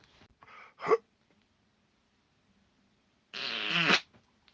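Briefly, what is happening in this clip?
A person farting several times.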